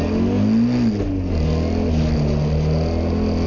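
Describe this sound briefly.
Audi Sport Quattro S1's turbocharged five-cylinder engine heard from inside the cabin, revving up and down repeatedly as the car is driven hard through the stage.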